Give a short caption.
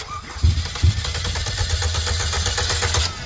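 Pontiac's Ecotec four-cylinder engine being cranked on ether, sputtering into life with an uneven beat.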